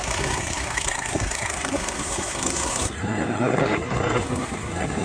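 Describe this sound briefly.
Farm tractor diesel engine running as the tractor works through deep mud.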